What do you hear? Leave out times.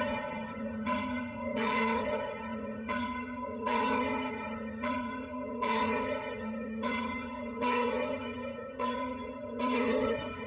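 A church's full ring of tower bells sounding all together in a continuous peal, the strokes overlapping.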